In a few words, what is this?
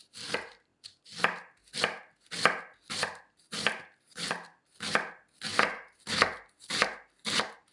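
knife chopping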